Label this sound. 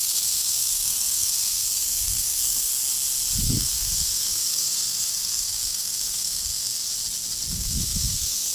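rattlesnake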